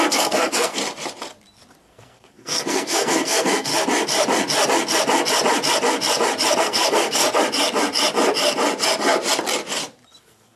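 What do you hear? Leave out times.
Hand saw cutting through wood with quick, regular back-and-forth strokes.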